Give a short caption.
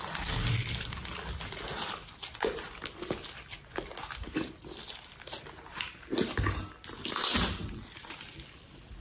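Hands kneading, squeezing and stretching a thick pink slime.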